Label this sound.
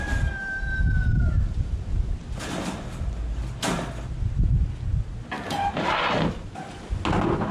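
dog crate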